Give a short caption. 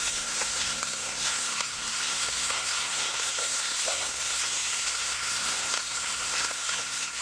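Fish pieces frying in hot oil in a wok, a steady sizzle.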